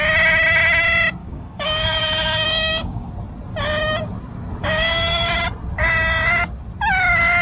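Asian small-clawed otter calling: a string of six high, steady-pitched squeals, each half a second to a second long, with short pauses between them.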